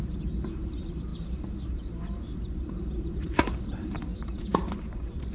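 A tennis ball struck twice by racket strings: two sharp pops about a second apart, followed by a few lighter taps.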